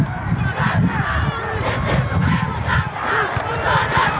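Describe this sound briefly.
Football crowd of spectators and sideline players shouting and cheering, many voices overlapping.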